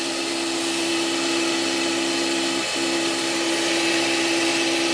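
XYZprinting da Vinci 1.0 AiO 3D printer's extruder motor running with a steady hum, pulling filament into the heated print head during automatic loading. The hum dips briefly a little before the middle.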